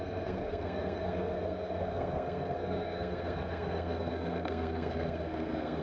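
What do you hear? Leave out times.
A mini bike's small engine running as the bike rides along.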